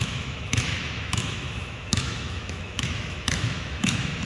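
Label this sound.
basketball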